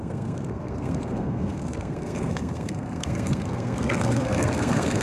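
Lakeshore Lure Co. Buzz-N-Betty topwater muskie buzzbait being retrieved: its single buzz blade churns the surface with a splashy gurgle that grows louder over the second half as the lure nears. Underneath is a steady low rumble of choppy water against the boat.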